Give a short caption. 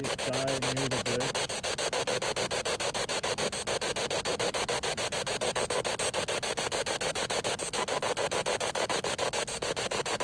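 Handheld radio-sweep spirit box hissing with static, chopped into rapid pulses as it scans through stations.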